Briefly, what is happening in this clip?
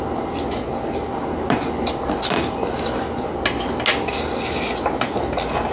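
Tableware clinking at a meal: a few sharp clicks of metal cutlery and dishes against plates.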